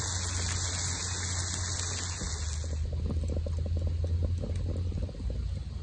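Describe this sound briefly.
Beef strips, garlic and bok choy sizzling on a griddle pan over a camp stove: a steady hiss with a low hum beneath and a few light clicks.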